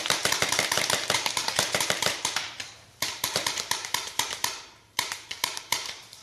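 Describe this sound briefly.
Paintball markers firing: single pops at uneven intervals.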